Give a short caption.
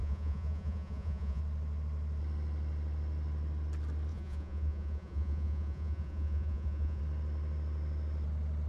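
Steady low hum of an idling engine or motor, unchanging in pitch.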